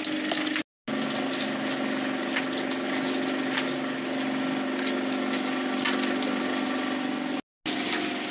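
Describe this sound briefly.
Wood being worked with hand tools: many sharp knocks, cracks and splintering sounds, denser in the latter part, over a steady low hum.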